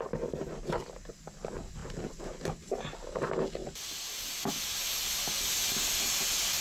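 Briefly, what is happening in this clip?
Knife and utensil knocks and clinks as dried buffalo meat (sukuti) is cut, irregular sharp strikes.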